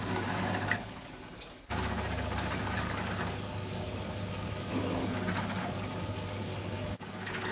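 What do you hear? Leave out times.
Milling machine's motor running steadily while a twist drill bores into an aluminium block, with the cutting noise over the hum.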